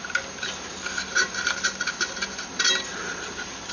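A few faint, small metallic clicks, about three in all, from fingers handling the contact-breaker points, spring and capacitor on the base plate of a British Anzani outboard's flywheel magneto.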